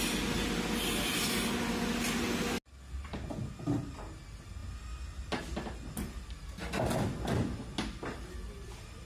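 A steady hiss with a faint hum that cuts off suddenly about two and a half seconds in. After it come scattered knocks and clatters, the loudest a cluster near the end, from hands working on a Jeep Wrangler's shattered windshield and its frame.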